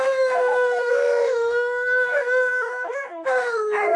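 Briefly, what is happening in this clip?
Dogs howling, among them an Alaskan malamute: long, drawn-out howls that rise and fall in pitch, at times two voices overlapping.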